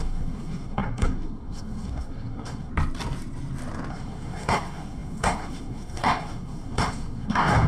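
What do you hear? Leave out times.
Cardboard trading-card boxes and cards handled by hand.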